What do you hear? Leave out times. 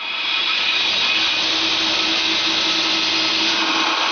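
A few sharp knocks.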